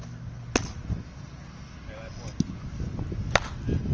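A pitched baseball popping into the catcher's mitt about a second in, then a second, louder sharp leather pop near the end as the catcher's return throw is caught in the pitcher's glove.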